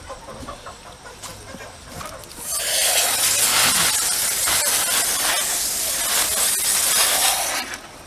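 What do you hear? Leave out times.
Water from a garden hose spray nozzle rinsing out a butchered chicken carcass.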